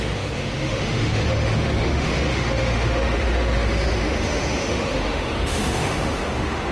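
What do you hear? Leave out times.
Double-deck London buses (Alexander Dennis Enviro400 MMC) at a kerbside stop, their engines running over road rumble.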